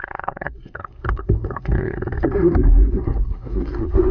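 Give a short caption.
Muffled underwater sound picked up by a submerged camera.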